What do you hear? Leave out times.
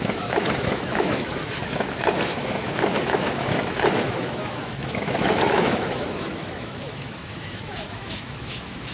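Spray-paint cans and tools being handled during street spray-paint art.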